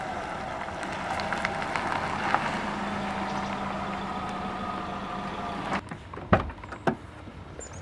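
Car engine idling steadily, then switched off about five and a half seconds in. Two sharp clicks of the door latch and the driver's door opening follow.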